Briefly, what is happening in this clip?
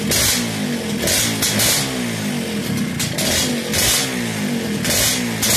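Suzuki X3 motorcycle engine revved over and over through an aftermarket stainless slip-on muffler, loud.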